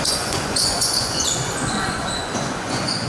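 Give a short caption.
Basketball shoes squeaking in short, high chirps on a hardwood court, with a basketball bouncing, as players jostle under the basket.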